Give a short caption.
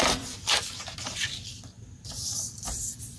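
Paper and a plastic paper trimmer handled on a tabletop: paper sliding and rubbing, with scattered clicks and knocks.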